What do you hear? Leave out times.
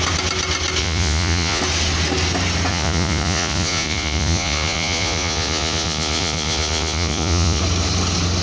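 Excavator-mounted hydraulic breakers hammering limestone in rapid, continuous blows, over the steady running of the excavators' diesel engines.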